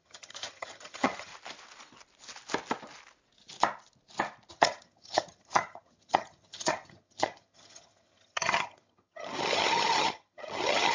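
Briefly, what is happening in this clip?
Kitchen food-preparation handling noises. First comes a run of crisp crackling clicks and taps.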